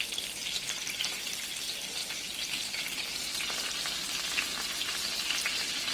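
Breaded cube steak frying in hot grease in a skillet: a steady sizzle with many small crackles as the freshly added raw piece cooks.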